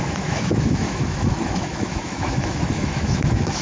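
Wind noise on the microphone aboard a small trimaran under sail: a steady low rumble, with a few faint light knocks.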